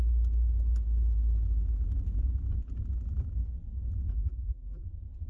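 Low road rumble of a car driving on a wet road, heard from inside the cabin, easing off near the end as the car slows, with scattered faint ticks.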